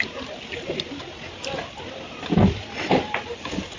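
Crushed berry pulp and water poured from a plastic bowl onto a cloth strainer, faintly splashing and dripping. A dull thump comes about two and a half seconds in, with a softer one just after, as the bowl and cloth are handled.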